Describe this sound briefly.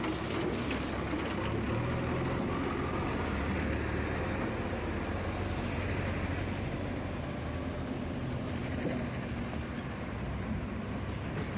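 JCB backhoe loader's diesel engine running as it works the front loader bucket, its engine speed rising and falling several times under load.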